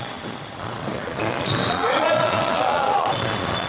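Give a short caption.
Basketballs bouncing on a hardwood gym floor during a pickup game, with indistinct players' voices calling out over them.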